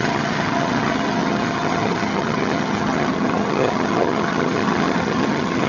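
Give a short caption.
Medevac helicopter running steadily on the ground: a high turbine whine over a low engine and rotor hum.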